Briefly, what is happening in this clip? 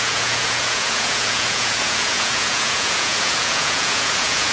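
Steady rushing hiss of an indoor water feature, a column of water falling from the centre of a skylight dome into the atrium below.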